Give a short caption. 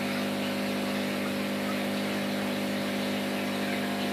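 Steady hum of an aquarium air pump, with the hiss and fizz of fine air bubbles rising through the tank water.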